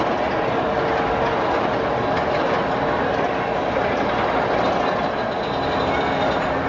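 Arrow mine-train roller coaster running on its tubular steel track, a steady loud rumble with a thin steady whine running through it.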